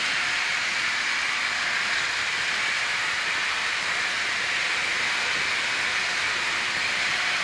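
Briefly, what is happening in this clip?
Trix Express model trains running on the layout's metal track: a steady whirring hiss that does not let up.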